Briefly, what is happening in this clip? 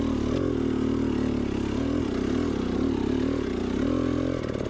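Dirt bike engine running under load at low speed, its pitch rising and falling as the throttle is worked over rough ground.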